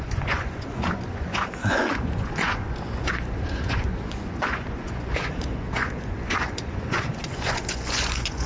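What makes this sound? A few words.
footsteps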